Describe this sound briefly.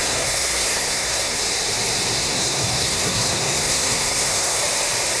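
Steady rush of automatic car-wash water spray beating on the car's windscreen and body, heard from inside the car.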